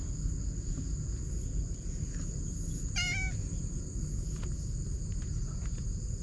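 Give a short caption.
A grey kitten mewing a few times.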